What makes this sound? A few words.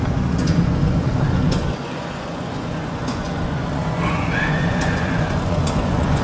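engine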